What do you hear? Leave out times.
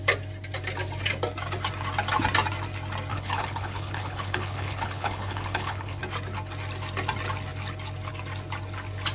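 A utensil stirring a cold milk, cocoa and crushed-Oreo mixture in a stainless steel saucepan, scraping and clicking quickly against the pan.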